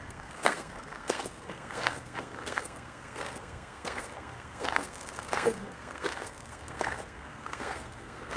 Castle of Lardirago (PV), Italy - A visit fo the Castle
By the courtyard, following a small group entering the Castle, closed for most time of the year, and visiting the small church.
Province of Pavia, Italy, 20 October